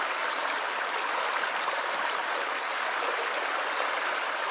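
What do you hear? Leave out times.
Small forest stream flowing over rocks and little cascades, a steady, even rush of splashing water.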